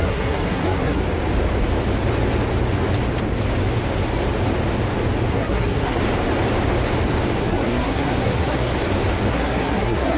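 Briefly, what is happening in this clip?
Heavy rain falling on the roof and windscreen of a Daihatsu Gran Max, heard from inside the cabin as a steady rushing noise over a low rumble of engine and road.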